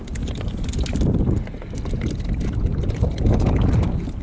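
Wind buffeting the action camera's microphone in an uneven low rumble, with many small clicks and knocks from the kayak and fishing gear.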